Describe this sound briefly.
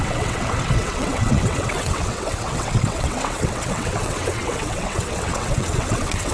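Shallow river current rippling over a riffle, a steady rush and trickle of water.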